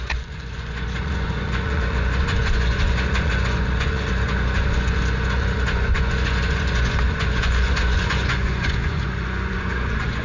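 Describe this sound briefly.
Crawler dozer's diesel engine running steadily, heard from inside the cab.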